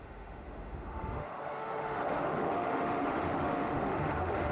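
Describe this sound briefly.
Passenger coaches of an Indian Railways express behind a WAP-7 electric locomotive running across a steel girder bridge.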